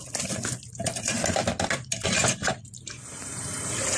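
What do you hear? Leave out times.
Raw chicken pieces sloshing into wet masala in a metal pot and being stirred with a metal ladle, with clinks and knocks of the ladle against the pot.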